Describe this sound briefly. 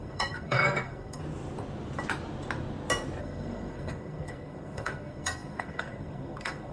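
Metal spoon clinking against a glass mixing bowl while stirring dry flour and powdered sugar: a handful of separate clinks.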